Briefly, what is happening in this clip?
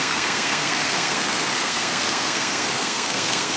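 Steady rush of a creek's small waterfall and cascades running over rock ledges.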